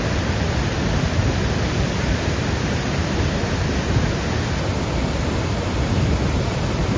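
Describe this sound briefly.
Waterfall: white water pouring down tiered cascades in a steady, dense rush.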